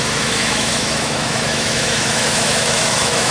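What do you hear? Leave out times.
Steady hum of a small motor, growing gradually louder: the air blower that keeps an inflatable bouncy castle inflated.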